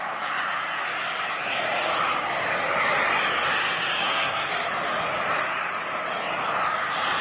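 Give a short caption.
Small turbojet engines of a SubSonex JSX-1 and a BD-5J microjet running at takeoff power during a formation takeoff roll: a loud, steady jet hiss that swells slightly a few times as they pass.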